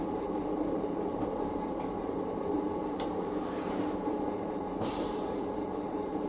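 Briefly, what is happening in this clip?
Chemins de fer du Jura ABe 4/4 641 electric railcar running along the track, heard from inside its driving cab: a steady rumble of wheels and running gear with a few steady humming tones.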